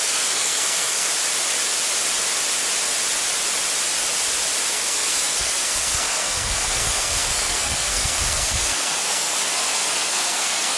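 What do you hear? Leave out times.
Waterfall pouring steadily into a rock pool: an even, unbroken rush of water.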